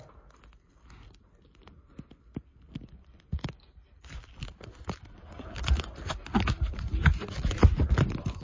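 Handling noise against a plastic kayak: knocks, rubbing and heavy thumps of the camera and paddle on the hull. Sparse clicks at first, then louder and denser from about halfway.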